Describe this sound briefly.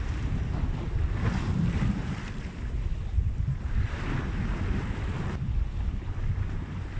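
Wind buffeting the microphone over the wash of sea waves.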